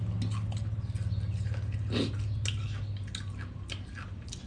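Close-miked chewing of som tam salad and raw greens: many short, irregular mouth clicks and crunches, one louder about two seconds in, over a steady low hum.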